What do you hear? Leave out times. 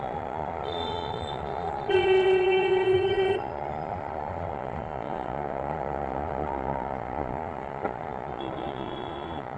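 Vehicle horns honking in dense city traffic over the steady wind and road noise of a scooter ride.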